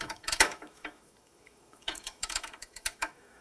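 Scattered light metal clicks and ticks of a small 7 mm wrench working a housing bolt against an espresso machine's sheet-metal side panel. They come in uneven clusters, about half a second in and again past the middle.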